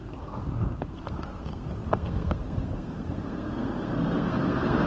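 Toyota 4x4's engine coming down a sand dune toward and past, growing steadily louder from about halfway, with a rushing hiss of sand sliding around the tyres; the engine note comes through clearly near the end as the vehicle passes close.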